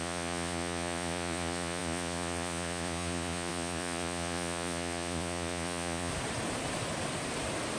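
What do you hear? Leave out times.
Waterfall and the rocky stream below it rushing over rocks: a steady, even rush of falling and tumbling water.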